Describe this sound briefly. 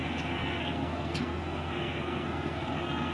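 Fieldking tracked combine harvester's diesel engine running steadily under load as it crawls up the ramps onto a trailer.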